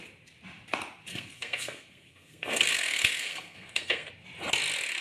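A TVS XL100 moped being kicked over, its start mechanism ratcheting and clattering in two spells after a few sharp clicks. The engine is being turned over to see whether the magneto's charging line lights a test lamp.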